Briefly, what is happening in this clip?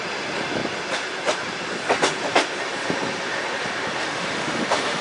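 Wheels of a suburban train clicking over rail joints and points, with steady running noise, heard from inside the carriage.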